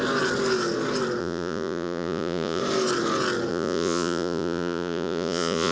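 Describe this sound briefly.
NASCAR stock cars' V8 engines at racing speed, car after car passing close by, each with a quick drop in pitch as it goes past, over the steady sound of the rest of the field circling the track.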